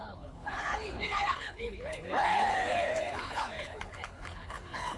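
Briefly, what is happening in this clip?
Spectators' voices around a sepak takraw court, with shouted calls.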